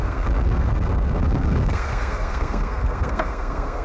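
Steady wind rushing over the microphone, heavy and rumbling in the low end, together with the road noise of a moving vehicle. It eases slightly about one and a half seconds in.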